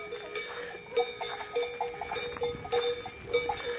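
Cowbells swinging and clanging in a steady walking rhythm, a stroke a little more than every half second, each one ringing on.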